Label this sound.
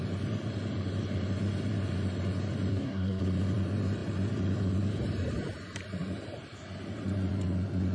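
motor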